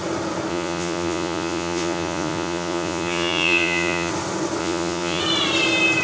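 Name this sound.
cat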